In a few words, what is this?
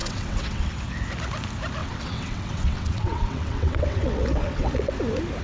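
pigeon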